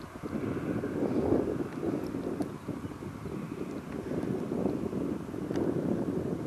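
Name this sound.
wind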